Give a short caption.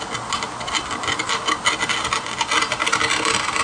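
A 3 mm carving knife cutting grooves into a walnut stool seat: quick, scratchy little strokes of the blade through the wood, in three runs with short pauses between.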